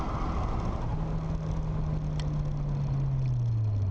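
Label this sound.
car engine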